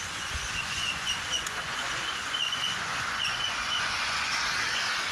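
Steady noise of a moving vehicle, a low rumble under a hiss, with a run of short high chirps from about a second to three and a half seconds in.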